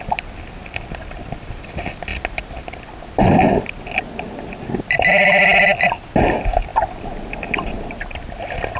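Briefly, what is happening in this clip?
Scuba diver breathing through a regulator underwater.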